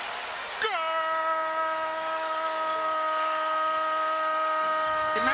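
A football TV commentator's drawn-out goal call, one steady held "goool" note lasting about five seconds, starting about half a second in over crowd noise. A second voice starts talking over it near the end.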